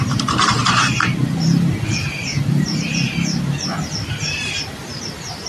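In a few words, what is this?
birds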